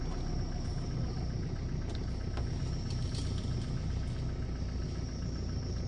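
Safari vehicle's engine idling steadily, with a thin steady insect drone over it.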